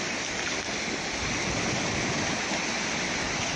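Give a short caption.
Small sea waves breaking and washing onto a sandy shore: a steady surf rush that swells and eases gently.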